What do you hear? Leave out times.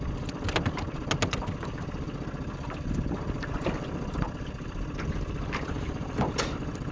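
Steady low rumble of wind and water around a small aluminum skiff at sea, with scattered sharp knocks and clicks.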